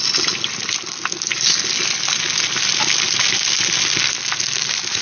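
Oil frying on a flat iron griddle under banana-leaf-wrapped fish parcels: a steady sizzling hiss with scattered crackles.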